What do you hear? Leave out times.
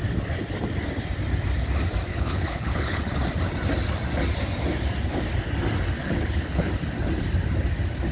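Freight cars of a passing manifest train, centerbeam flatcars loaded with lumber, rolling by at close range: a steady low rumble of wheels on rail with scattered clicks.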